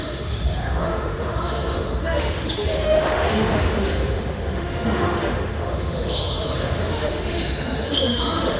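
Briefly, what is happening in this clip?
Busy sports-hall ambience in a large echoing hall: voices and chatter, balls bouncing and being struck on the wooden court with a few sharp knocks, and many short, high squeaks scattered throughout, typical of sports shoes on the floor.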